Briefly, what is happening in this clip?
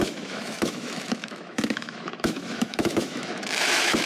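Aerial fireworks going off in rapid succession.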